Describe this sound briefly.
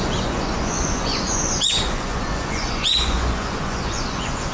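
Birds chirping in short, high calls scattered throughout.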